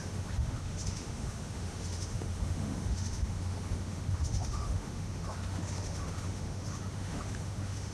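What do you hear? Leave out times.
Waterfowl calling on the lake.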